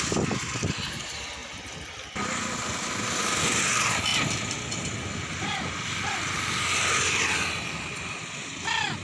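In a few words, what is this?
vehicle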